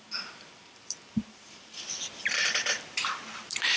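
A quiet pause with a few faint, sharp clicks and one soft low thump about one and a half seconds in.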